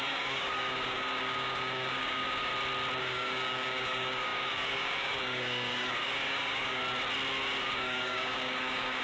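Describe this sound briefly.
RC plane's motor and propeller, heard from a camera on board.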